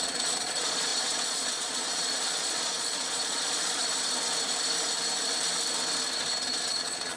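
Atlas metal lathe running under power, a steady mechanical whir with a high whine, as the threading tool takes a light pass cutting an internal thread in steel. The level dips slightly near the end.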